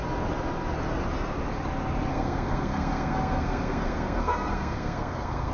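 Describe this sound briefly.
KTM Duke 200's single-cylinder engine running under steady wind rush on the microphone while riding in traffic.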